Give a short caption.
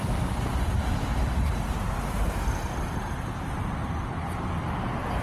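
New Flyer battery-electric city bus departing a stop.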